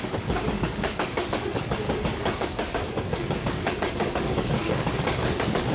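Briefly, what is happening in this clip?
Steel wheels of a passing coal train's gondola cars clicking over a jointed rail. Each wheelset knocks across the rail joint in turn, making a continuous clickety-clack rhythm.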